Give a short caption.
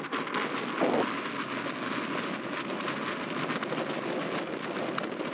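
Canadair water bomber's engines droning steadily as it flies past, mixed with rough wind noise on the microphone.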